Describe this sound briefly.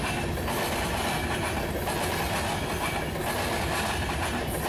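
Covered hopper cars of a Norfolk Southern freight train rolling past at speed, a loud, steady rumble with the wheels clacking over the track.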